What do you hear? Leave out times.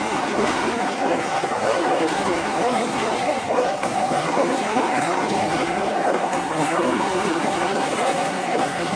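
Economy-class passenger coaches rolling past close by, their wheels clacking over the rail joints. A steady high warning tone from the level-crossing signal sounds throughout.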